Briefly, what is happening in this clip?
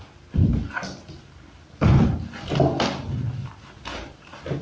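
Wet cat being lathered by hand in a bathtub: irregular thumps and rubbing noises as the cat and hands bump against the tub.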